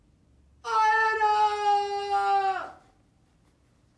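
A high-pitched, drawn-out vocal cry from a puppeteer voicing a puppet. It starts about a second in, is held for about two seconds while its pitch slides slightly down, and then trails off.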